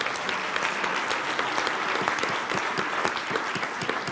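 Audience applauding: many hands clapping at once, dense and steady, thinning out near the end.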